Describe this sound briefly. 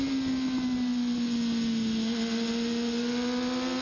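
BMW S1000RR's inline-four engine at racing speed, heard from on board: its pitch rises and falls as the rider works the throttle.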